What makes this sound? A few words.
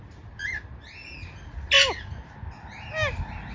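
parakeet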